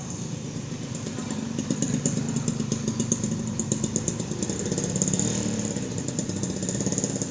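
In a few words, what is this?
motorcycle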